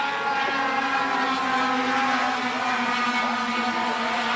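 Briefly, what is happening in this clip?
Several race-truck engines running together in a steady drone, holding an even pitch without revving.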